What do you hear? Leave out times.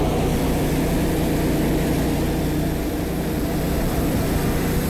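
Wood-Mizer LT35 portable band sawmill running steadily, its engine under load as the band blade saws through a black walnut log.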